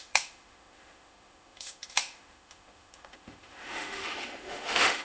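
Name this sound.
gravel in tank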